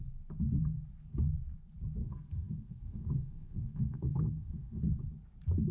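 Water sloshing and slapping against a kayak hull right by the microphone, in uneven low thumps. Scattered sharp clicks run through it.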